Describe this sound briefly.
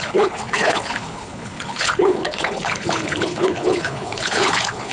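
A hooked nase splashing and thrashing at the river's surface as it is played in on a float rod: irregular small splashes and trickling water.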